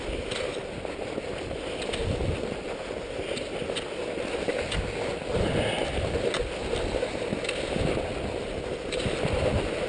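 Cross-country skis sliding and scraping over a groomed, packed-snow track, with wind buffeting the camera microphone. Sharp clicks of the ski poles striking the snow come every second or so.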